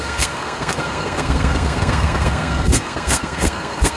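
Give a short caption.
MIG welder arc striking on a steel tube's end-cap joint in short stitch bursts.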